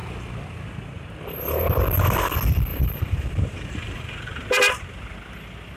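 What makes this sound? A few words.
vehicle horn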